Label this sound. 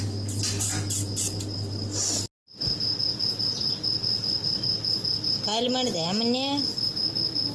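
insect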